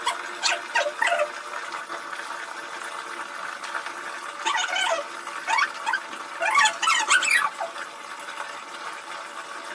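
Tap water pouring steadily into a plastic tub, with three bursts of high, squeaky whines from a wet shih tzu being lathered: near the start, about four and a half seconds in, and around six and a half to seven and a half seconds in.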